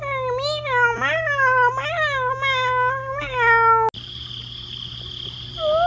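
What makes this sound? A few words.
cat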